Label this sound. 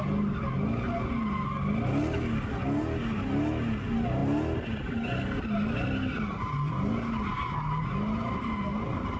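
car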